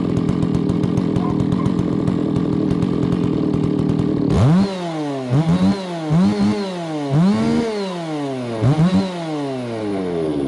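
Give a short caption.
Stihl 660 Magnum two-stroke chainsaw being started: a few sharp pulls.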